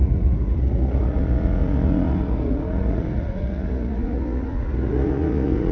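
Racing motorcycle engines revving as the bikes pull away from the pit exit, the pitch rising and dropping several times through the gears, with wind rumbling on the microphone.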